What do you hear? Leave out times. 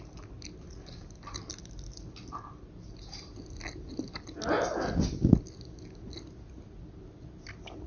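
A cockatoo biting and nibbling at an empty plastic soda bottle: scattered faint clicks and plastic crinkles.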